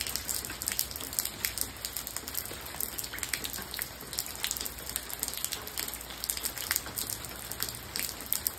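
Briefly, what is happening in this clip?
Large raindrops falling on wet ground and puddles: many separate, sharp drop hits at an uneven pace over a steady hiss of rain.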